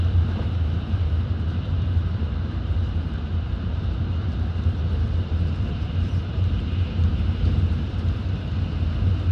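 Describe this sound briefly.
Running noise inside a Tokaido Shinkansen car travelling at high speed through a station without stopping.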